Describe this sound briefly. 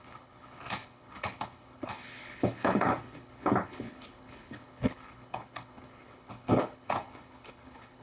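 Irregular sharp clicks, snips and knocks of hand work at a repair bench: side cutters clipping the pins of a broken switch, and tools and parts tapping on the amplifier's metal plate.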